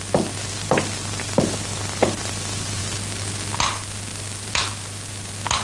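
Footsteps on a hard floor: a run of short sharp taps, evenly paced and fairly soft at first, then three louder, sharper ones about a second apart in the second half, over a steady low hum.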